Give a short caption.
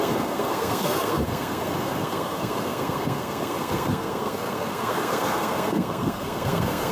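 Sea waves breaking as shorebreak on the beach and rocks and washing in as foam, a continuous surf noise that swells and eases, with wind buffeting the microphone.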